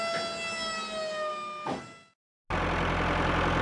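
Small electric motor whining at a steady high pitch; about a second and a half in the pitch slides lower and the whine fades out. After a short silence a loud, rough, even motor-like running noise starts.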